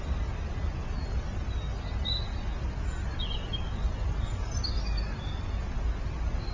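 Outdoor ambience: a steady low rumble with a few short bird chirps in the middle.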